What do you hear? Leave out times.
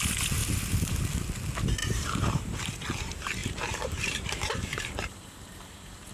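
Masala chicken frying in a pan, with a spatula stirring, clinking and scraping against the pan over a steady sizzle.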